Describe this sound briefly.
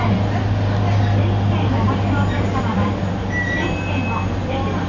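815 series electric train running, heard from the front of the car: a steady low hum.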